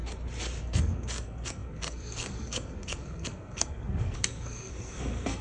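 Hairdressing scissors snipping quickly and lightly into twisted sections of long hair, about three short snips a second, texturizing the hair internally.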